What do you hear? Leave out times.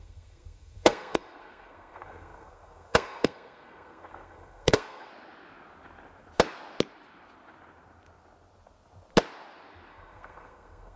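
Cutting Edge Fireworks 'Rock Your World' consumer cake firing shot after shot.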